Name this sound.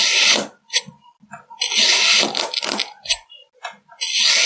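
kinetic sand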